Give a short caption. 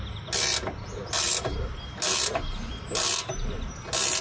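Hand ratchet wrench being worked on an exhaust clamp nut under a truck.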